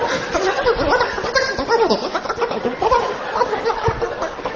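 A man vocalising wordlessly into a handheld microphone: nonsense voice sounds that slide up and down in pitch.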